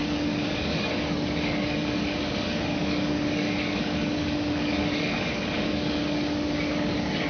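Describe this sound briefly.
Compressed-air spray gun hissing steadily as it sprays a finish coat onto a wooden tabletop, over a steady machine hum.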